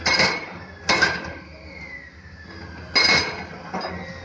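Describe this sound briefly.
Komatsu hydraulic excavators working a pile of cut stone blocks: repeated sharp clacks and clatters of stone knocking on stone and on the steel bucket, at irregular intervals, over the steady hum of the diesel engines and a thin whine that rises and falls.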